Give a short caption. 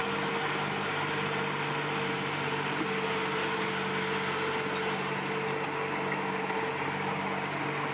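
Small engine of a 7¼ inch gauge miniature GP40 locomotive running steadily as the train travels along, with a steady hum.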